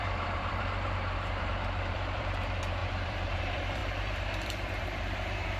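Case IH MX120 farm tractor's diesel engine running steadily as it drives slowly past, with a deep low rumble.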